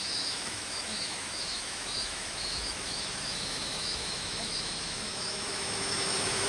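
Insects calling: a steady high buzz with short high chirps repeating about twice a second. A faint hiss swells in the last second or two.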